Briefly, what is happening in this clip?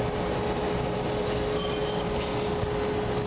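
A steady low hum with a thin whine.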